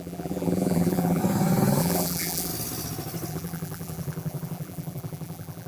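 A small engine running with a fast, even pulse. It starts suddenly, is loudest about one and a half seconds in, and then slowly fades.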